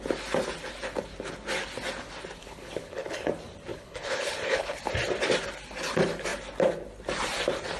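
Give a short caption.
A hand kneading and gathering sticky flour-and-water dough in a plastic bowl: irregular scraping and rubbing, with scattered knocks of hand and dough against the bowl.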